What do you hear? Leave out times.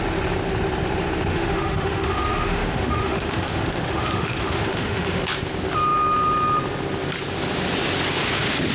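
Chainsaw running and revving as it cuts through the back-leaning cottonwood tree.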